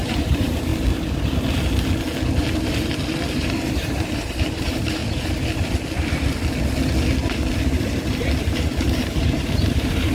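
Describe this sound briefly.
Steady low engine rumble of a motor vehicle, with no clear starts or stops.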